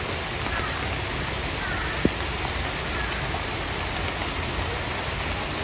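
Steady hiss of heavy rain, with one sharp click a little under two and a half seconds in.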